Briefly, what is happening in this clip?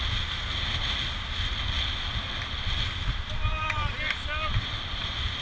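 Wind rushing over the microphone of a camera on a bicycle at speed, over a steady low rumble of tyres on tarmac and a constant high hiss.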